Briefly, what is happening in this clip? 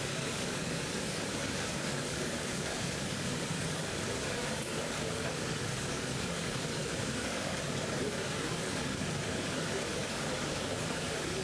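Stretch-wrapping turntable running, rotating a pallet as stretch film is wound on: a steady mechanical rumble and hiss with no breaks.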